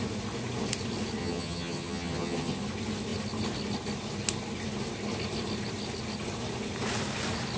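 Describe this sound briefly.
Leafy stems rustling and snapping now and then as they are peeled by hand, over night insects chirping in short, repeated high trills.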